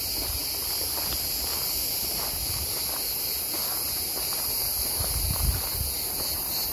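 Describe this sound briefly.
Cicadas droning steadily in a high, finely pulsing chorus, with irregular soft low thuds of footsteps on the path.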